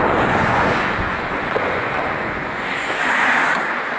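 Ice hockey skates gliding and scraping on the ice, with wind rushing over a player-worn camera's microphone. There are a couple of sharp clicks, about two seconds apart.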